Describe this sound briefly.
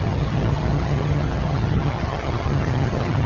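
Shallow creek babbling over rocks and small riffles, a steady rush of water.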